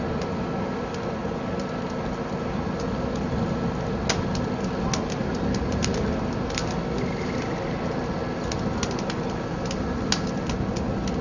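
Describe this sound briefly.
Kitchen fire burning through wooden cabinets.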